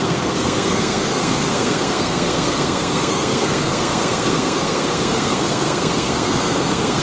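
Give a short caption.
Steady rush of water pouring over a low river weir.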